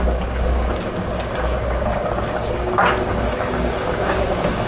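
Tomato sauce simmering in a stainless steel pot, bubbling and popping steadily, with one sharp knock about three seconds in.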